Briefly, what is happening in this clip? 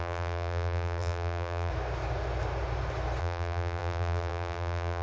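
Scania Enviro 400 double-decker bus under way at road speed, heard from inside: a steady low engine drone with road and tyre noise.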